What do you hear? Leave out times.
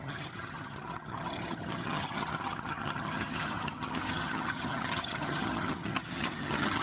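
Class 37 diesel locomotive's English Electric V12 engine running with a steady low drone.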